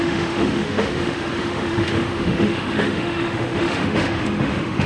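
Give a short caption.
Passenger express train running over a steel girder bridge, heard from a coach doorway: a steady rumble of wheels on rail with irregular clicks as the wheels pass rail joints.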